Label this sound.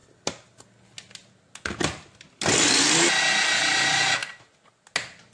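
food chopper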